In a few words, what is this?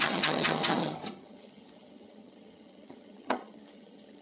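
MIG welder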